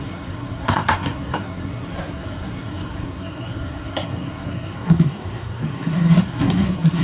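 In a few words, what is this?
handling noise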